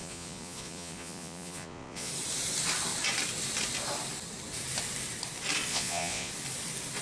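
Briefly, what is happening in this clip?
Food sizzling as it fries, with scattered clicks of utensils.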